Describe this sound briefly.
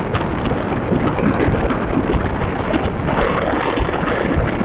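Loud, steady wind noise buffeting a phone's microphone, a continuous rumble and hiss.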